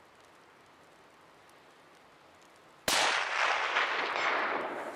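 A single rifle shot from a Remington 700 bolt-action rifle in .308 Winchester, about two and a half seconds in: a sharp crack followed by a long echo dying away over about two seconds. Before the shot there is only a steady low hiss.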